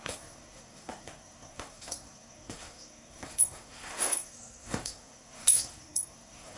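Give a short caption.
An English Bull Terrier puppy moving about at play.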